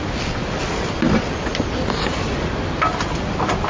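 Metal ladle clinking against a steel cooking pot and stainless steel plates while rice is served: a sharp clink about a second in, another about three seconds in, and a few faint ticks between.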